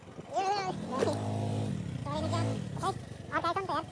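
A motor vehicle engine revving up and falling back twice in the middle, with young men's voices shouting before and after.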